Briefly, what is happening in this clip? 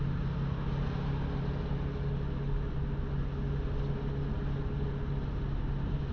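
Pontiac GTO's naturally aspirated 402-cubic-inch stroker V8 heard from inside the cabin at a steady freeway cruise. Its steady low drone holds the same pitch throughout, over tyre and road noise.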